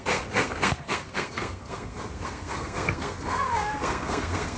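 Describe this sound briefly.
Rack-railway steam locomotive pulling its train away uphill.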